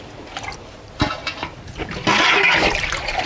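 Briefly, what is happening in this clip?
Grapes being washed by hand in a large aluminium pot of water: water sloshing, splashing and dripping as handfuls are lifted out, with several short knocks as wet grapes drop into an empty aluminium pot.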